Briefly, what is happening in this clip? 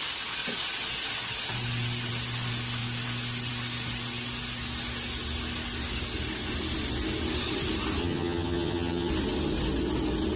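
Steak sizzling in a hot cast-iron skillet, starting suddenly as it goes into the pan and continuing as a loud, steady hiss.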